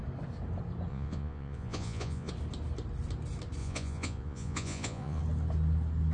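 Trigger spray bottle squirting leak-check bubble solution onto brazed copper joints under nitrogen pressure: a string of quick trigger clicks and short spray hisses in the middle, over a low steady hum that grows louder near the end.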